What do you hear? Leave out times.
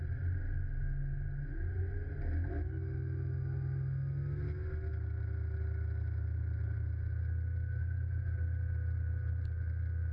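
Evinrude E-TEC G2 150 HO two-stroke outboard running steadily at low speed.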